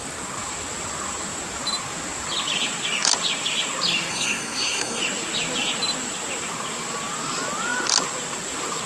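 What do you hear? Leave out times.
Open grassland ambience.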